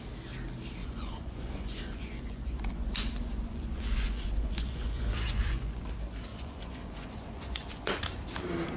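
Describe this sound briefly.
Bicycle handlebar tape being stretched and wrapped by hand around a drop handlebar and brake lever hood, a soft rustling with a few sharp clicks.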